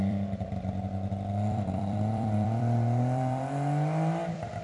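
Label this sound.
car engine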